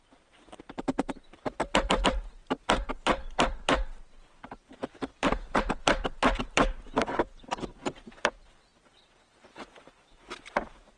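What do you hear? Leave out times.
Hand tools being picked up, worked and set down on a wooden workbench.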